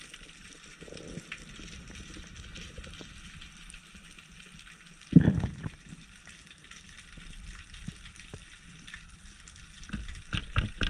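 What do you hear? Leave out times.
Underwater ambience picked up by a diver's camera: a steady hiss with a few scattered muffled knocks.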